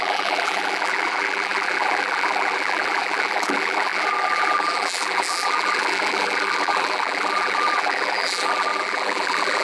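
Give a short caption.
McNeilus front-loading garbage truck working at the dumpsters: its diesel engine runs throughout.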